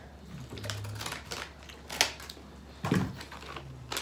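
Scissors cutting open a plastic candy bag, with the wrapper crinkling and a scatter of sharp snips and crackles, the sharpest a little after two seconds in.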